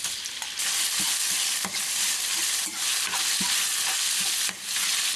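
Ground pork sizzling in hot oil and garlic in a nonstick wok, the sizzle growing louder about half a second in as the meat spreads into the oil. A metal spatula stirs it, clicking against the pan a few times.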